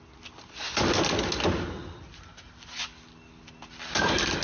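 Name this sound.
baseball bat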